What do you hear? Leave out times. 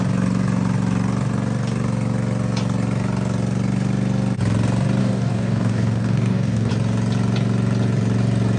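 Zero-turn lawnmower's engine running steadily as the mower drives along under load, its note shifting abruptly a few times.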